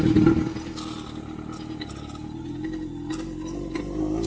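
Sport bike engine falling back over the first second, then idling steadily and low.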